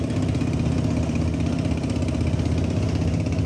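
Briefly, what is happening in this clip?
Engine of a wooden river passenger boat running steadily under way, holding one unchanging pitch throughout.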